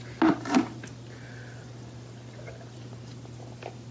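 Two short, loud mouth sounds in quick succession, sips or gulps of a fizzy drink from a glass, under a second in, then quiet with a faint steady electrical hum.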